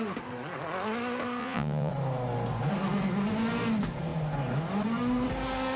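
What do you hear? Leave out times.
Ford Fiesta rally car's engine revving up and down over and over under hard throttle as it drifts, with tyres squealing.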